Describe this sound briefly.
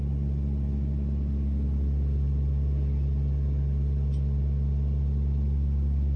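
Turboprop airliner's engine and propeller, heard inside the passenger cabin beside the propeller: a loud, steady low drone with a deep, even propeller hum.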